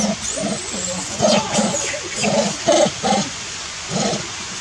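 Macaques making a series of short, low calls in quick succession, with a few thin high squeaks early on.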